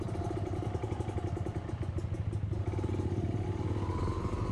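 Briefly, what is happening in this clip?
Trail motorcycle engine running under way, its revs rising and falling repeatedly as the bike is ridden off-road.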